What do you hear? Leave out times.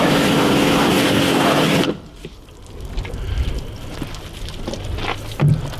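Pressure washer running, its pump humming under the hiss of the water jet hitting the boat's hull.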